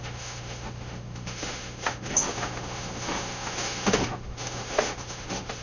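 Handling noise from a foam RC airplane fuselage being laid into its styrofoam shipping box: scattered rustles and light knocks, with a sharp click just under two and a half seconds in and a brief louder rub about four seconds in, over a steady low hum.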